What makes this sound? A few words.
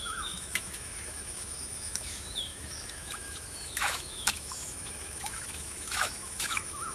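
birds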